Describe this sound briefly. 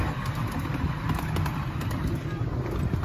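Miniature railway train running along its track: a steady low rumble of the locomotive and wheels, with scattered clicks.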